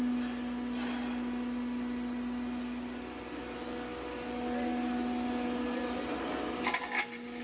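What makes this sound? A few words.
grinder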